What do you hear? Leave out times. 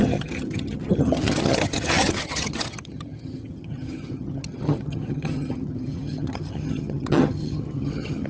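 Paper fast-food wrappers crinkling and rustling as a chalupa is unwrapped and handled, in two bouts.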